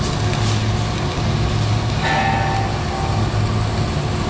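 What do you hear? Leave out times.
Heavy machinery running with a steady low drone.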